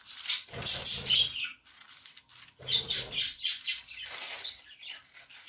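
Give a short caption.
Scissors cutting through folded layers of pattern paper, with the paper rustling as it is held and turned.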